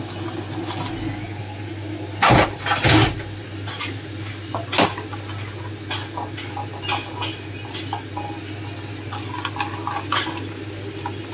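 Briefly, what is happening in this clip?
Metal spoon stirring gelatin in a glass bowl, with many small clinks and scrapes against the glass.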